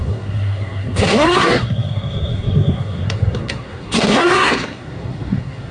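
Impact wrench undoing the bolts of a TVS Jupiter scooter's kick-start/transmission side cover: two short bursts about three seconds apart, each rising in pitch as the tool spins up.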